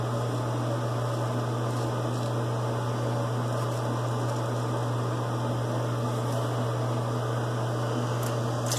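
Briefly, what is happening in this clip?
Steady low hum under faint scraping of a straight razor across lathered stubble.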